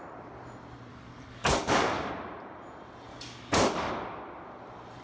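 Three handgun shots inside a concrete indoor range: two in quick succession a little under two seconds in, then one more about two seconds later, each followed by a long echoing tail.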